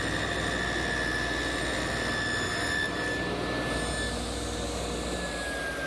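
Woodworking power tool running with a steady high whine while cutting a dado in drawer-side stock; about five seconds in the whine begins to fall slowly in pitch as the motor is switched off and winds down.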